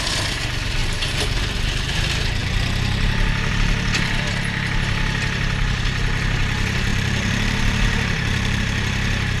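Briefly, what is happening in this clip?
Small tractor's engine running steadily, driving a flail mower cutting through grass and nettles, with a constant hiss from the cutting over the low engine note.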